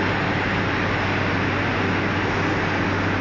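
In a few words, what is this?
road traffic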